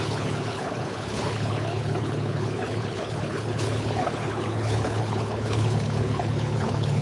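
Motor cruiser inboard engines running with a steady low drone, a little louder in the second half.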